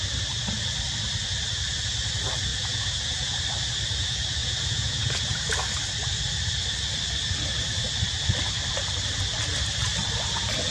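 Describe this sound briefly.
Light splashing and trickling of water as monkeys swim through a pond, over a steady high-pitched insect buzz and a low rumble.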